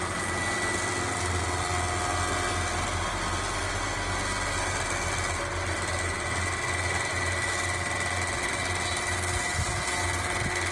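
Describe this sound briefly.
Electric-motor-driven 20-inch spiral cutterhead planing a slab: a steady, loud machining noise with a high whine over a low hum.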